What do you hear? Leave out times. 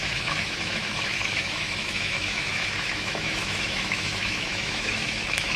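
Silkie black chicken and garlic frying in hot oil in a wok: a steady sizzle that holds even throughout.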